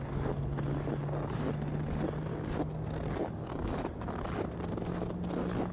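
Footsteps crunching on packed snow, about two steps a second. A faint low steady hum sits behind them, stops about three seconds in, and comes back briefly near the end.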